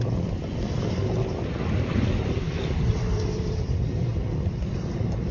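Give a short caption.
Steady low wind rumble buffeting the microphone over the rushing wash of waves at sea.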